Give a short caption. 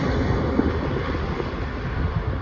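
Turboprop engines of Air Tractor AT-802F Fire Boss amphibious air tankers running at taxi power, a steady propeller drone with a high whine, fading as the aircraft move away.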